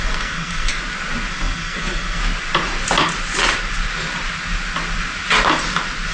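A large battery pack being lowered into a tight-fitting electric dirt bike frame: light scraping and rubbing of the pack against the frame, with a few short knocks, the loudest about five and a half seconds in.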